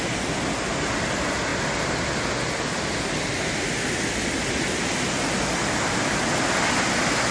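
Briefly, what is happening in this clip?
Waterfall and river in flood after heavy rain, a large volume of muddy water rushing with a steady, even noise.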